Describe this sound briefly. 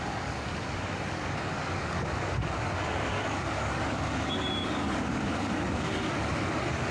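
Road traffic driving through a flooded street in heavy monsoon rain: vehicle engines running and tyres sloshing through standing water under a steady wash of rain.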